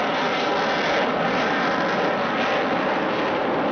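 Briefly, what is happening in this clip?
Twin jet engines of an F/A-18 fighter jet making a loud, steady rush as it climbs past overhead in an airshow display.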